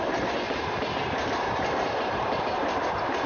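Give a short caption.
EP1M electric locomotive and its long train of passenger coaches passing at speed.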